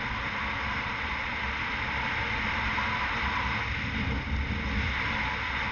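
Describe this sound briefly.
Wind rushing over a helmet-mounted microphone while a Suzuki V-Strom 650 dual-sport motorcycle rides a sandy dirt road at speed, with the bike's engine and tyres as a low rumble underneath.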